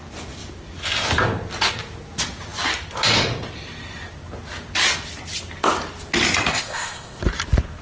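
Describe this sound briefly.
Scattered clinks and knocks of metal being handled: a small metal bowl set down on a metal axle housing and the housing and its axle shifted about.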